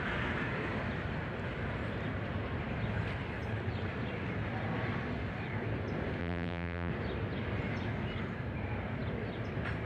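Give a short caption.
Freight train of covered hopper wagons rolling past, with a steady noise of steel wheels running on the rails.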